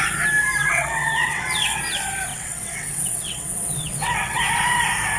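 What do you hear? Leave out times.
Backyard native chickens calling, roosters crowing and hens clucking, several voices overlapping.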